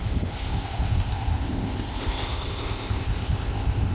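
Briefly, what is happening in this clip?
Wind buffeting the microphone, a fluctuating low rumble under a steady outdoor hiss.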